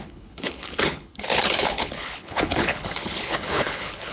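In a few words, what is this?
packaging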